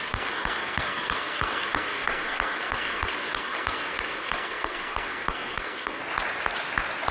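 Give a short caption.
Congregation applauding.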